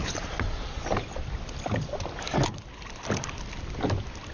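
Small wind-driven waves slapping and lapping against the hull of a small fishing boat, with a hollow splash about once a second.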